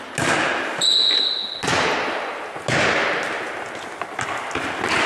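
A football in a foot-tennis game being kicked and bouncing on a wooden sports-hall floor: about four sharp hits, each ringing out in the hall's echo. A short high squeak comes about a second in.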